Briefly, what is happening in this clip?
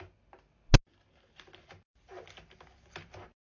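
Plastic packaging crinkling and rustling as it is pulled out of a mini fridge.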